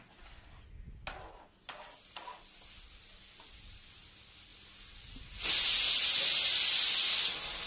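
A few light kitchen knocks, then chopped ingredients tipped into hot oil in a wok sizzle loudly for about two seconds before settling into a quieter steady frying sizzle.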